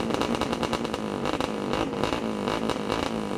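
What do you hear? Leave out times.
Drag-racing motorcycle engines revving hard through open exhausts.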